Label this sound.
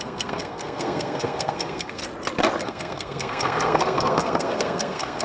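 skateboard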